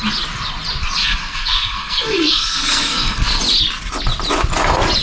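Small birds chirping repeatedly, with a few sharp knocks about five seconds in.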